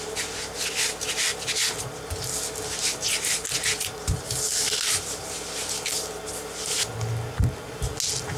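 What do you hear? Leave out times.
A spatula scrapes and presses sugar into softened cream cheese in a glass bowl: short, gritty scraping strokes with soft knocks of the spatula against the bowl.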